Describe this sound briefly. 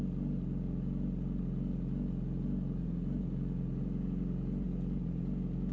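2005 Yamaha YZF-R1's inline-four engine through straight pipes, running at low revs with a few short throttle blips.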